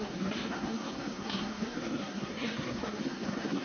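Room tone: a steady low hum with a few faint, brief sounds over it.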